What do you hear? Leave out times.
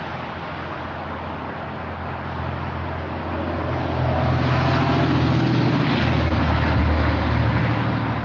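A motor vehicle driving past on the road.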